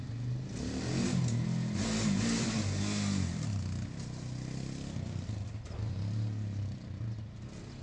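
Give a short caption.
Sport quad (ATV) engine revved hard in surges as the rider pulls wheelies.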